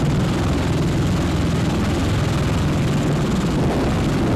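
MV-22 Osprey tiltrotor running: steady, loud rotor and engine noise with a fast, even pulsing from the blades.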